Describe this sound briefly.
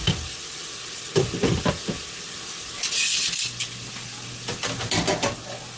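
Metal tongs clinking and knocking against a stainless steel pot while stirring noodles in water, over a steady hiss of cooking.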